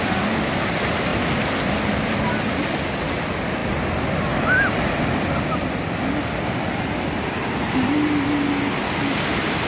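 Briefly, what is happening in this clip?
Ocean surf breaking and washing up the beach, a steady rush of waves. A few brief far-off shouts rise above it now and then.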